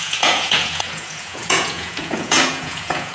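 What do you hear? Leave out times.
Sliced onions and green chillies sizzling in hot oil in a kadai, stirred with a spatula that scrapes and knocks against the pan in repeated strokes.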